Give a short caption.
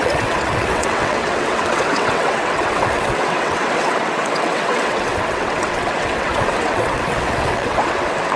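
Shallow mountain river rushing over stones in small rapids, heard close at the water's surface: a steady wash of water with no pauses.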